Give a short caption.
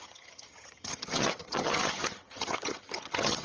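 Plastic mailer bag crinkling and tearing as it is handled and pulled open, in irregular bursts.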